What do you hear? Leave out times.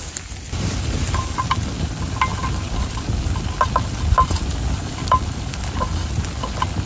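Meat and onion frying in a metal camp pot, stirred with a spoon that clinks sharply against the metal several times.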